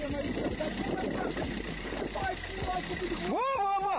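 Men in an outdoor protest crowd talking over one another against a steady background noise, with one man letting out a loud, drawn-out shout that rises and falls in pitch near the end.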